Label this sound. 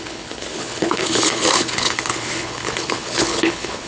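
paper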